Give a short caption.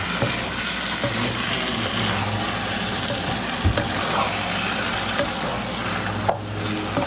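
A wooden spatula stirring and scraping thick macaroni and cheese with shrimp in a hot pan, the food sizzling steadily.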